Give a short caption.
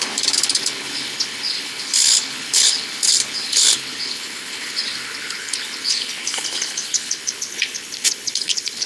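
Ratcheting socket wrench clicking in short bursts as the windshield bolts are backed out.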